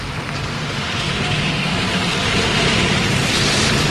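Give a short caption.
A motor vehicle, engine and tyre noise, growing steadily louder as it approaches.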